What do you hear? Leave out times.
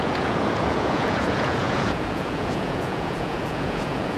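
Rushing mountain creek water pouring over rock ledges and small cascades, a steady rush.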